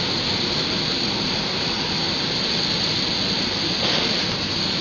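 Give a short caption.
Ceramic gas burner running with a steady high hiss as its radiant face glows.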